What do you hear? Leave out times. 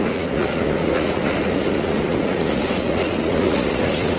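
Grain hopper wagons of a long freight train rolling past close by: a steady, loud rumble of steel wheels on the rails with a rhythmic clatter as the wheels cross the rail joints.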